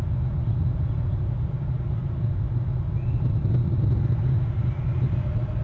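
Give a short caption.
Steady low rumble of wind buffeting an outdoor nest-camera microphone.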